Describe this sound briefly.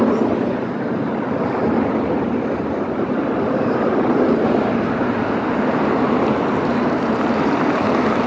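City street traffic.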